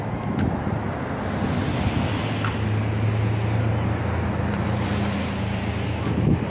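Wind buffeting the microphone over a steady outdoor rumble, with a motor's low steady hum in the middle of the stretch.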